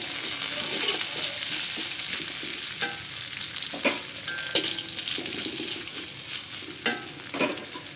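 Sliced onions and chillies sizzling in oil in a steel wok while a slotted metal spatula stirs them. The steady frying hiss is broken by several sharp clicks and scrapes of the spatula against the pan.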